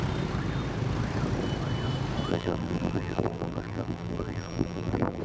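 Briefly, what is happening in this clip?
Dense motor-scooter and motorbike traffic: many small engines running together, with short horn beeps now and then.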